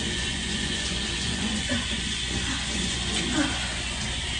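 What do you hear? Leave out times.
Shower spray running steadily, an even hiss of falling water. A few short wordless vocal sounds break over it.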